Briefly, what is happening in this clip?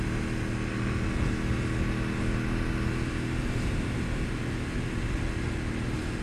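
Motorcycle engine running under way, heard from the bike.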